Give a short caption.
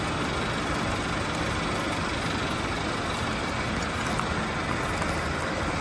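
Seat Leon FR's turbocharged 1.4 TSI four-cylinder engine idling steadily.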